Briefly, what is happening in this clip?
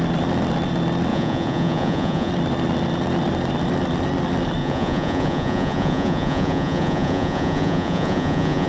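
Four Multistar 2212 920kv brushless motors spinning 10x4.5 propellers on a quadcopter in steady flight, heard from a camera mounted on the frame: a loud, steady drone of several tones over a rushing noise, with no breaks.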